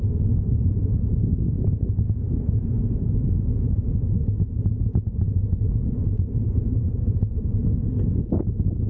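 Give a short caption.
Steady low rumble of riding a bicycle through city streets, with wind and road noise on the microphone.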